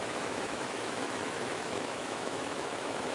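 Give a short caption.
Heavy rain falling steadily on an umbrella held overhead and on the surrounding grass and trees, a dense, even hiss that keeps the same level throughout.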